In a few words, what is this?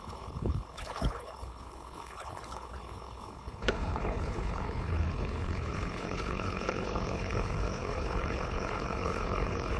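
aerator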